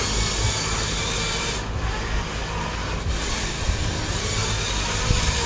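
Small radio-controlled drift car running on a smooth hard floor: a steady electric whir with tyres scrubbing as it slides, easing off briefly about one and a half seconds in and again about three seconds in.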